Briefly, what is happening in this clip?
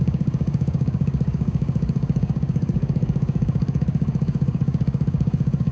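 Motorcycle engine idling steadily up close, an even fast putter.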